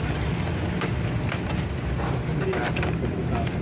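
Clear plastic blister tray of a hair trimmer kit being handled and lifted out of its cardboard box, giving a few sharp plastic clicks and crackles. Under it runs a steady low rumble.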